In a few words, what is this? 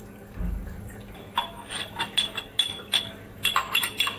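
saucepan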